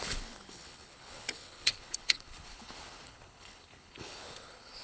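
Handling noise of fishing gear: a soft swish, then four sharp clicks in quick succession about one and a half seconds in, over faint hiss.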